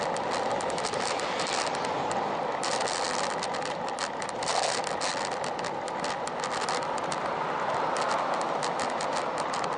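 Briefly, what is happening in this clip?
Wind and road noise of a road bike riding along a street, picked up by a bike-mounted action camera's microphone.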